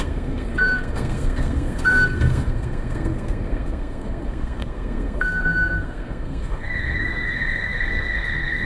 Jingmei Station, Taipei City - Into the MRT stations
Wenshan District, Taipei City, Taiwan